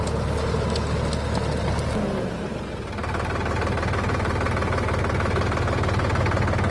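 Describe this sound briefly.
Sonalika DI 47 RX tractor's diesel engine running steadily under load while driving a 6-foot rotavator through dry, cloddy soil.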